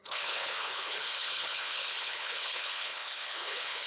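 Electric hand mixer with wire whisk beaters, switched on with a click and then running steadily at speed, whisking a thin liquid mix of eggs, sugar, honey and oil in a stainless steel pot.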